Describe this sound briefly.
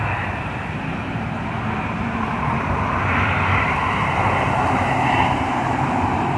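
Saab 2000 turboprop climbing out after takeoff: the low drone of its propellers and turbine engines grows louder, swelling and dipping unevenly as it passes overhead.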